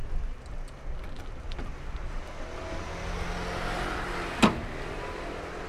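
Low street-traffic rumble with a car passing, swelling about two and a half seconds in and fading. About four and a half seconds in comes a single sharp metal clank from the hinged cast-iron egg-bread (gyeranppang) mold plate being swung on its handle.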